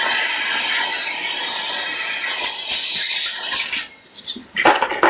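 Shop vac running with a steady rushing whine that cuts off suddenly about four seconds in, followed by a short clatter of a few knocks.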